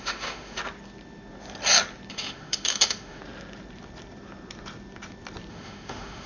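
Light clicks and rustling of packaging being worked off a bicycle's drop handlebars, with short louder rustles about two and three seconds in, then only faint handling noise.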